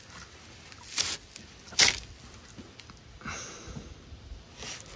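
Two sharp knocks about a second apart, the second the loudest, as a combination wrench on an oil-pan drain plug is smacked by hand to break the plug loose. Softer rustling and clicks follow. The plug was barely tight.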